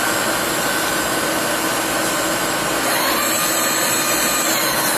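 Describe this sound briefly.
Steady hum of a machine shop.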